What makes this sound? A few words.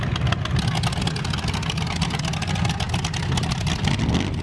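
car engine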